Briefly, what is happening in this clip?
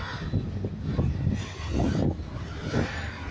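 Freight train of loaded flatcars rolling past close by: a steady rumble of wheels on rails.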